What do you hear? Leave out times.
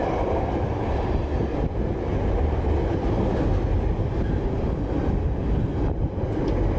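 A freight train's empty gypsum container wagons rolling past close by: a steady rumble with the clickety-clack of wheels over the rails.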